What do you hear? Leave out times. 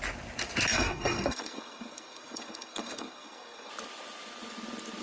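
Hands scooping and crumbling oil-bonded molding sand into a wooden flask, a dry rustling and rubbing.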